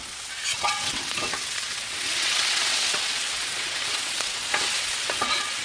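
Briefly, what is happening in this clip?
Diced onions and bell peppers sizzling steadily on a Blackstone gas flat-top griddle, with a few short sharp taps scattered through.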